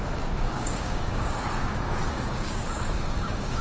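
Woodland ambience: a few short, very high bird chirps now and then over a steady low rumble.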